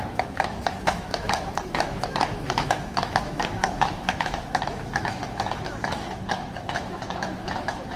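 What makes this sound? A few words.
horse hooves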